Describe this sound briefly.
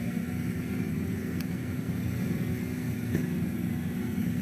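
Off-road 4x4's engine running steadily at an even, low pitch while pulling through deep mud, with a couple of faint clicks.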